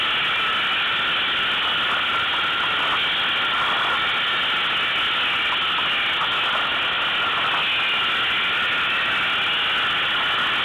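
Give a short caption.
ATV engine running steadily under way, loud and unchanging throughout.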